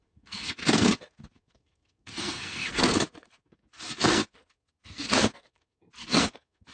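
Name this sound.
glue brush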